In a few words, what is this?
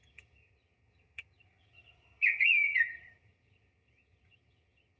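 songbird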